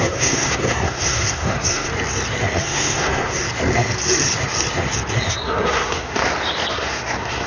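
Garden knife blade being rubbed on an oiled sharpening stone in a figure-of-eight motion, a faint, hissy scraping that stops about five and a half seconds in.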